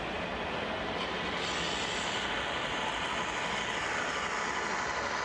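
Radio-controlled model vehicles running: steady motor and gear noise with a faint whine, over the steady din of a busy exhibition hall.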